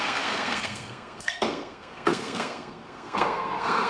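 Metal clanks from a floor jack and a walk-behind tractor's steel tracks on a concrete floor as the tractor is let down off the jack. A rushing noise fills the first second, then come sharp clanks about a second and a half and two seconds in, and another near the end.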